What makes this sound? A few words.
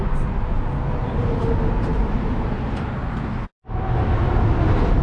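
road traffic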